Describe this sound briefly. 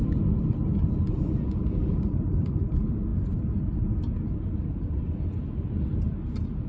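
Car running at motorway speed, heard from inside the cabin.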